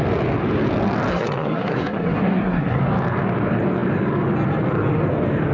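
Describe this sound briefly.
JF-17 Thunder fighter's Klimov RD-93 afterburning turbofan at high power.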